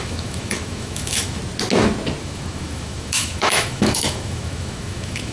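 Cut art-glass strips clinking and tapping against each other and the glass base as they are picked up and set down: a series of sharp, separate clicks, the loudest about one and a half seconds in and several more close together near the end.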